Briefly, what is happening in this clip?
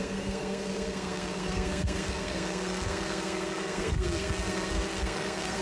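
A steady, even motor drone.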